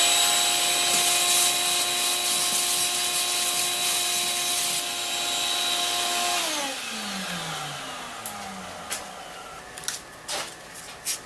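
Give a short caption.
CNC router spindle running with a steady high whine as it finishes cutting holes in an MDF vacuum-fixture template.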